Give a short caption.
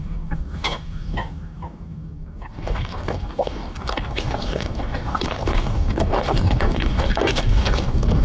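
Geese honking.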